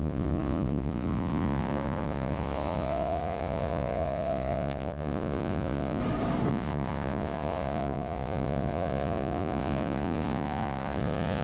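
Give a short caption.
Eight-wheeled BTR armoured personnel carriers driving past: a steady rumble of engines and tyres with a whine that slowly climbs in pitch.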